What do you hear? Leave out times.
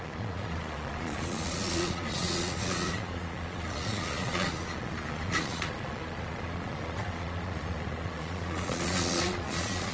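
Electric citrus juicer's motor running steadily.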